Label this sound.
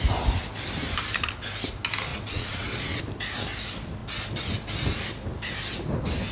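spray can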